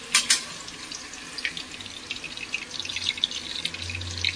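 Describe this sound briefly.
Vegetable manchurian balls deep-frying in hot oil in a steel kadai.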